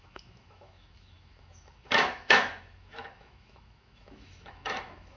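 Two loud, short knocks close together about two seconds in, followed by a few fainter knocks.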